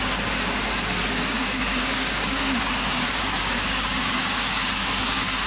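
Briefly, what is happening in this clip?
OO gauge model freight train of Cavalex BBA and Bachmann BAA steel coil wagons rolling past on the track: a steady hiss of small wheels running on rail, with a faint motor hum underneath.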